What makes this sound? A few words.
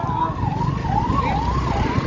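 siren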